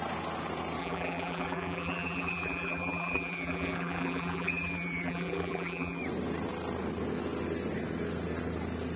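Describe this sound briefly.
Light skid helicopter coming in to land: its rotor and engine run steadily, with a rushing wash of air that grows as it nears the ground and settles.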